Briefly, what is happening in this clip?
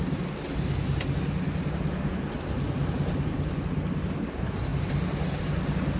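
Sportfishing boat's engine running steadily with a low rumble, with wind on the microphone and a high hiss that comes and goes.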